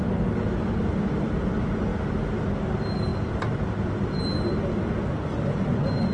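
Isuzu Erga city bus (2DG-LV290N2, torque-converter automatic) heard from inside, its diesel engine and road noise making a steady drone as it rolls at low speed. A single sharp click comes about halfway through, and three brief faint high-pitched squeaks sound during the second half.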